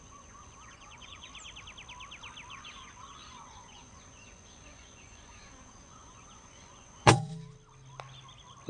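A single sharp rifle shot about six and a half seconds in, over faint outdoor birds and insects, including a rapid ticking trill early on.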